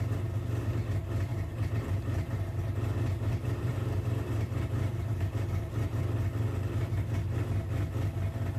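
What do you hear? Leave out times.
Kawasaki STX-R 1200's two-stroke triple engine, just fired up and running steadily at idle on its stand out of the water, with no revving.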